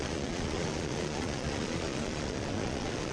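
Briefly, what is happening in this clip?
Fast, shallow stream rushing over rocks and riffles, a steady even rush of water.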